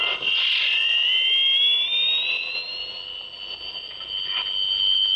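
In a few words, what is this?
whistle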